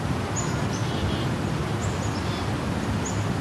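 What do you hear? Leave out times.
Woodland ambience.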